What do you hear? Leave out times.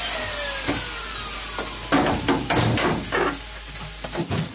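A power tool running, its pitch sagging and recovering a few times.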